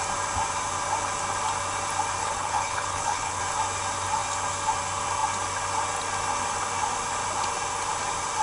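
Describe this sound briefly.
Steady underwater ambience: an even hiss with several thin steady tones, and frequent faint, short clicks scattered through it.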